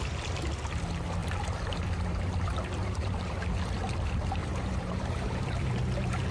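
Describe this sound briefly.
Muddy flash-flood water from heavy rain rushing and churning down a small earthen wadi channel.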